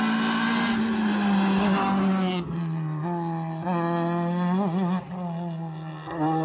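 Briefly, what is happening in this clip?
Rally car engines, among them a Peugeot 208's, revving hard at full throttle. The pitch climbs and drops through repeated gear changes as the cars accelerate along a tarmac stage.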